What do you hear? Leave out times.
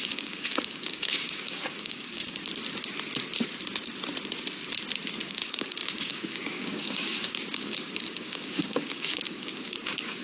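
A paintbrush dabbing and tapping on watercolour paper, making irregular small clicks and crackles over a faint steady hum.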